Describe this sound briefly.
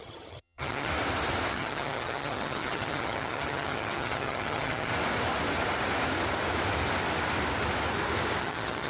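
Water rushing steadily over a concrete weir, loud white water.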